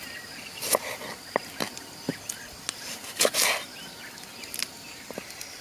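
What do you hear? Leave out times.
Knife cutting vegetables on a wooden stump board.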